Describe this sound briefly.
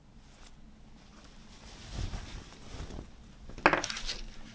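A black cotton T-shirt being handled and spread out on a wooden table: fabric rustling and brushing.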